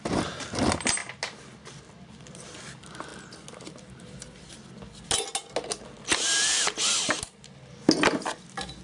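A socket tool unscrewing the contact-breaker points bolt on a 2 hp Briggs & Stratton engine: ratcheting clicks and metal-on-metal clatter. There are short bursts of tool noise, the longest about six and a half to seven and a half seconds in.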